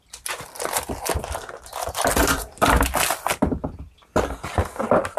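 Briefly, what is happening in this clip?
Cardboard packaging and boxed art supplies being handled and set down on a desk: irregular soft knocks and thumps with some rustling of cardboard and shrink-wrap between them.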